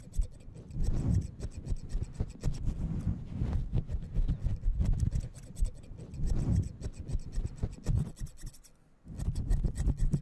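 Haircutting scissors snipping and rubbing through the fluffy fur cover of a microphone, right against it: a dense run of crisp snips and rasping, rustling scrapes, broken by two short pauses near the end.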